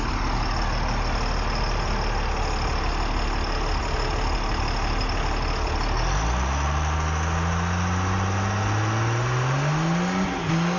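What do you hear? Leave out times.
Compound-turbocharged drag truck making a run down the strip: a loud engine and exhaust.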